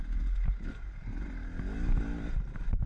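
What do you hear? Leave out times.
Enduro dirt bike engine running on rough trail, its revs rising and falling in repeated bursts on and off the throttle, with a steady low rumble. About half a dozen sharp knocks and clatters, such as the chassis hitting bumps or stones striking, cut through it.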